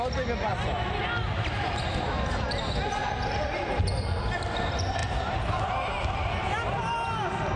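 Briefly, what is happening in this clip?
Basketball being dribbled and bouncing on a hardwood court, with players' and spectators' voices carrying throughout and echoing in a large sports hall. A few sharper knocks stand out over the steady din.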